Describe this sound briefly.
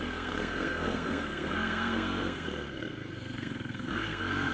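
Honda TRX450 quad's single-cylinder four-stroke engine revving up and down under hard riding.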